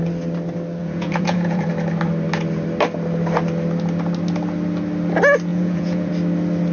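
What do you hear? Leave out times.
A steady low hum.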